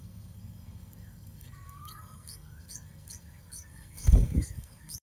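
Bulbuls calling at the nest: a few short whistled notes and a quick series of thin, high, rising chirps over a low steady hum. About four seconds in comes a loud thump and rustle as the adult bird leaves the nest.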